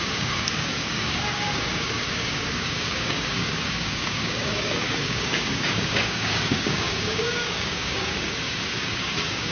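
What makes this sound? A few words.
background noise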